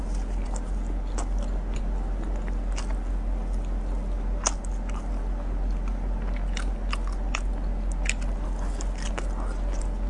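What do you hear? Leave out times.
Close-miked biting and chewing of a soft pork floss bread roll in a thin wrap, with many scattered small clicks and smacks from the mouth, over a steady low hum.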